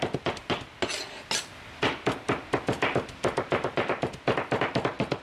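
A meat cleaver and a knife chopping smoked pork shoulder on a cutting board: rapid knocks of the blades through the meat onto the board, several a second, with a short pause about half a second in before the chopping picks up again.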